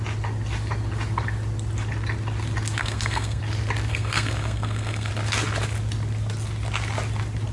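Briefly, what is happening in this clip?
A person chewing and biting a sandwich close to the microphone.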